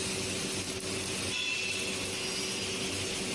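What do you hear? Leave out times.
Laser tube cutting machine running while it cuts a steel pipe.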